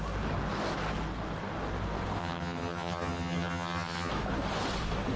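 Twin 300 hp outboard motors running steadily at low speed, a low hum under water washing and splashing off the hull and wake. The splashing grows a little louder near the end.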